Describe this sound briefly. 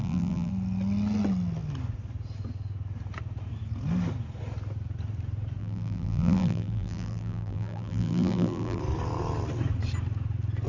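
A person imitating a truck engine with their voice: a steady low drone that swoops up and back down in pitch several times, like revving.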